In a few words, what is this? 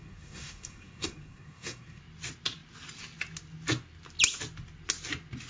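slime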